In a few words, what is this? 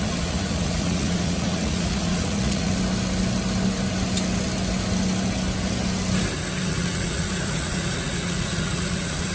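shower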